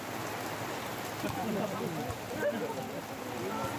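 Steady rain falling on a puddled outdoor court, a constant even hiss.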